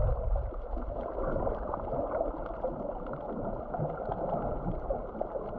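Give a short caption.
Muffled rushing and gurgling of water heard through an action camera held underwater, with a few dull low thumps.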